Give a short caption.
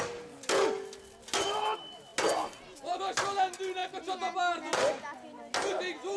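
Medieval weapons striking shields and armour in a staged duel: a quick, irregular series of sharp blows, about a dozen, some leaving a short metallic ring. Shouting voices run under the blows.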